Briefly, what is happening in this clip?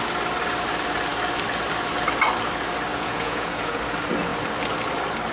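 Foil-wrapped milkfish sizzling on a very hot gas grill, a steady hiss.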